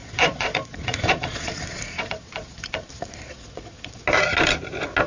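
Kitchen knife cutting raw stingray on a wooden cutting board: a run of small ticks and scrapes as the blade goes through the flesh and meets the board, with a louder cluster of knocks and scrapes near the end as the cut pieces are handled on the board.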